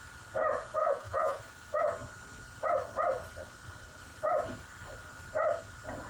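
A dog barking, about ten short barks at uneven intervals, from a film soundtrack played through a TV's speakers.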